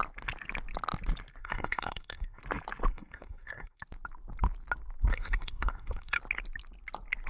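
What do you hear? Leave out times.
Slime being squeezed and kneaded close to binaural microphones: a continuous run of short, wet squelches and sticky clicks, used as the sound of a slime tentacle working into the ear.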